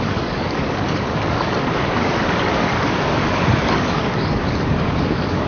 Lüdao Township, Taitung County - sound of the waves
Tide, sound of the waves
Zoom H2n MS +XY
Lyudao Township, Taitung County, Taiwan